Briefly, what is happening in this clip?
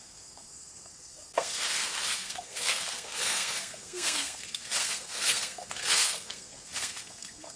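Insects chirring steadily, a constant high-pitched drone.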